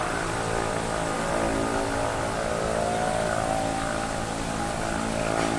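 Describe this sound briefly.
Steady low mechanical hum with a fixed pitch, like a distant running engine or motor.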